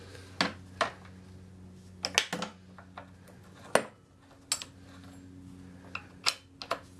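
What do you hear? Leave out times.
Irregular metallic clinks and clanks of hand work on a Stihl chainsaw: the chain, guide bar and clutch-cover bar nuts being handled with a scrench.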